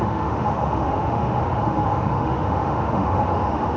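Steady hum and hiss inside a car's cabin, with a faint steady whine over it.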